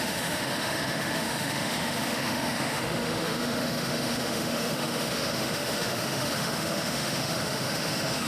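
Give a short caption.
Claas Jaguar forage harvester chopping maize with a tractor and forage wagon running alongside: a steady, loud engine drone with a high whine over it. The mix of machine sounds shifts several times.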